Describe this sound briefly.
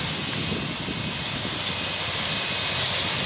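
Yanmar 850 rice combine harvester running under load as it cuts and threshes rice.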